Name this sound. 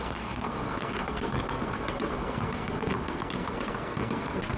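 basketball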